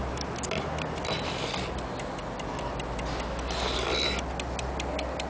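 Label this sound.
clock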